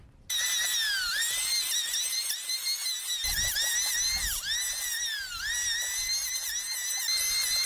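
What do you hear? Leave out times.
Electric hand planer running with a high whine that sags in pitch again and again as the blades bite into a log.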